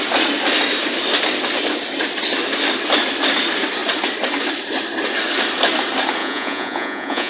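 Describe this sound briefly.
Pakistan Railways express passenger coaches rolling past close by, a loud steady rumble with the wheels clattering over rail joints and pointwork.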